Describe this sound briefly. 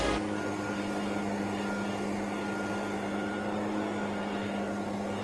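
Handheld leaf blower running at a steady speed, a constant hum under the rush of air, clearing grass clippings off concrete.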